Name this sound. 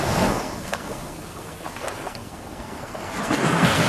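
ambient noise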